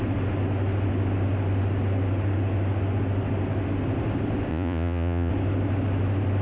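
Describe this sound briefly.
Cabin drone of a Diamond DA-42NG Twin Star in flight: its two Austro turbodiesel engines and propellers running steadily, a constant low hum over a hiss of airflow.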